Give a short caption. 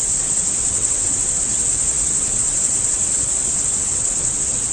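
Crickets chirring steadily in tall grass: a faint, unbroken high-pitched buzz made of very rapid pulses.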